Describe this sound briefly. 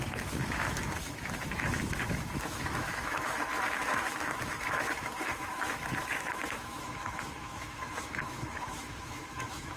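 Footsteps crunching on a gravel path.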